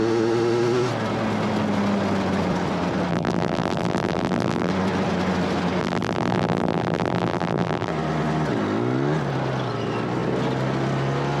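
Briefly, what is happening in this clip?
Racing lawnmower engine heard close up from onboard, running hard with the revs rising and falling repeatedly.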